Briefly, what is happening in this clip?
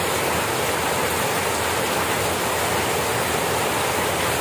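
Steady rain falling on a grassy garden and potted plants, an even, unbroken hiss with no single drops standing out.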